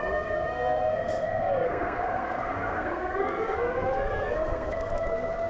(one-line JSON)
{"title": "Den Haag, Valkenboslaan 250, Sirens test", "date": "2011-02-07 12:00:00", "latitude": "52.07", "longitude": "4.28", "timezone": "Europe/Amsterdam"}